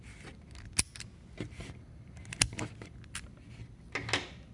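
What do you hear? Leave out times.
Irregular sharp metallic clicks and knocks from a laminated steel padlock being handled, with its key worked in the keyway.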